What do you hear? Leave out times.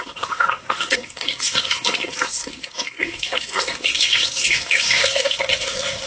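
Masala-coated fish shallow-frying in hot oil in a metal pan: the oil sizzles and crackles, with spoon strokes as hot oil is spooned over the fish.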